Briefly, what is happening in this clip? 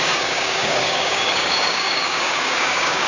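DMC DL8T CNC turning lathe running under power, with its turret moving: a steady machine noise with a held tone.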